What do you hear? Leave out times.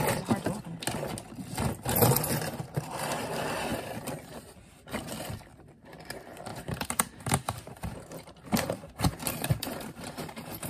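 A bunch of keys jangling as one key is scraped and jabbed along packing tape on a cardboard box to slit it open, with irregular scratching of tape and cardboard and scattered clicks.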